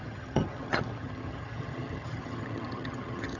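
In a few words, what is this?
fly-tying tools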